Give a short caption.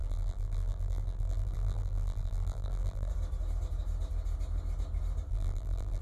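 1963 Chevrolet C10 pickup's engine idling steadily.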